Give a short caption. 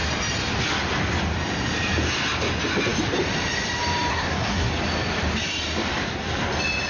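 A freight train of covered hopper cars rolls slowly past close by. The steel wheels clatter over the rail joints, with short high-pitched squeals from the wheels now and then.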